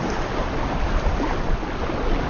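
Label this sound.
waves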